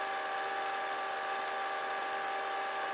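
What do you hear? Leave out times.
A small motor running steadily: a constant whirring hum with several held tones over a faint hiss, never changing in pitch or level.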